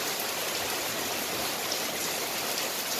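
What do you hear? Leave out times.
Rain falling steadily during a thunderstorm, an even hiss with no thunder.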